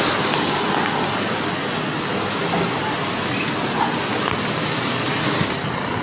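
Steady outdoor background hiss with a few faint ticks, and one sharp click about four and a half seconds in.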